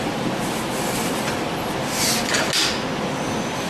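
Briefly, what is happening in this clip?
A hand tap in a tapping guide being turned into aluminium bar, cutting 5 mm × 0.8 threads, with light rubbing and rapid fine ticks.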